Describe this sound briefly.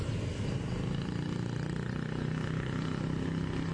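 A vehicle engine running nearby, a steady low hum.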